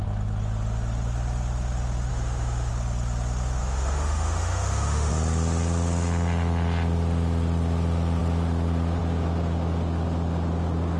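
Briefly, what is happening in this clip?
A Cessna's single piston engine and propeller run at low taxi power.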